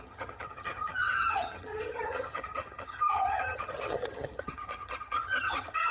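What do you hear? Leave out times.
Large American Bully dog giving high, excited whines in repeated bursts of falling calls while tugging at a towel, with short knocks and clicks throughout.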